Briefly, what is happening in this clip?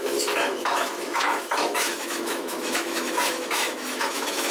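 A steel trowel scraping and tapping over and over on wet cement mortar as a floor screed is levelled and smoothed.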